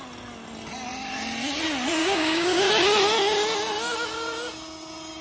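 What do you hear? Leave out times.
Radio-controlled off-road buggies being driven round a dirt track, their motors revving up and falling back over and over, with steady stretches between throttle bursts.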